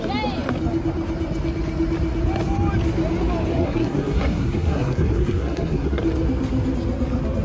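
Steady road traffic noise from cars on the adjacent street, with brief voices calling out and a few sharp clicks over it.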